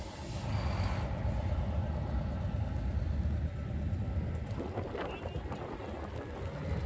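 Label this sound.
vehicle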